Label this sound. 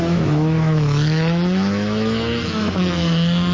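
race car engine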